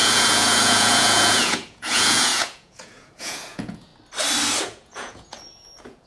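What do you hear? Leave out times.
Cordless drill fitted with a homemade countersink drill bit boring countersunk pilot holes into a wooden block.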